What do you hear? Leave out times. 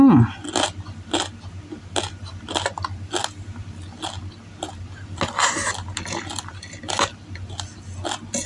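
Close-up mouth sounds of eating: chewing and crunching chicken adobo, potatoes and rice with its crispy scorched crust (tutong), with scattered wet clicks and smacks.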